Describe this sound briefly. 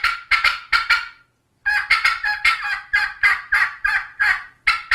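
Match Maker three-reed latex diaphragm turkey call with a bat-wing cut, blown by mouth, imitating a hen turkey: strings of two-pitch yelps with a few single notes, broken up by louder, faster runs of rapid notes. The last series is softer.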